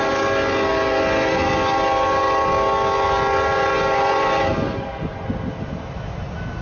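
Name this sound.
train horn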